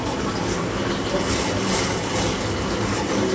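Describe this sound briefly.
Red lentils being washed by hand in water inside a pressure cooker pot: water sloshing and swishing, over a steady low hum.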